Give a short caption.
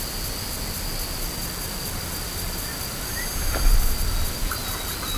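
Steady high-pitched insect chirring.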